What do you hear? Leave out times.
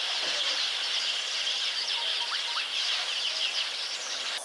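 Outdoor wildlife ambience.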